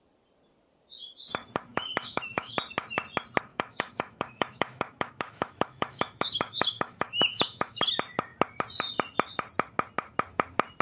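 Small birds chirping over a fast, even clicking of about five clicks a second, starting after about a second of silence.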